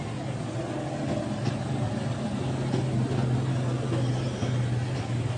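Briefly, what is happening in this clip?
A steady low mechanical hum, with faint scattered clicks over it.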